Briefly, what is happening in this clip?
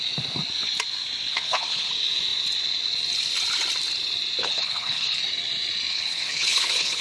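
Running water as raw mutton pieces are washed by hand in a vessel, with scattered clicks and knocks of meat and utensil.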